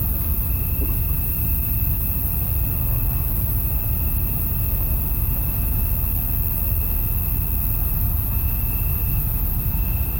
R. das Portas, Portugal - Insects at night
Braga, Portugal